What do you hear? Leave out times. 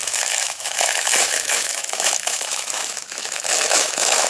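Crinkly plastic packet being crumpled and pulled at while it is worked open, dense and close to the microphone.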